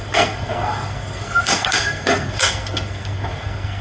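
Xiangqi pieces clacking down on a wooden board and the chess clock's buttons being pressed during a fast game: a series of sharp clicks, one about half a second in and a quick run of them in the middle, over a steady low hum.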